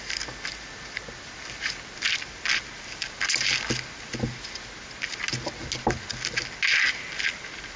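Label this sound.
sabre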